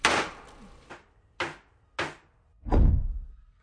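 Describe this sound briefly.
Objects knocked and set down on a wooden workbench.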